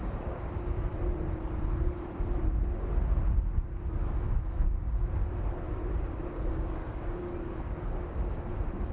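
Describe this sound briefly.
Airport apron ambience.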